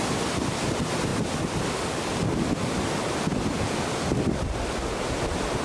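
Hurricane-force wind blowing hard across the microphone: a steady, dense rush of wind noise.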